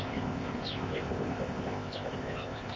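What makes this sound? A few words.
chicken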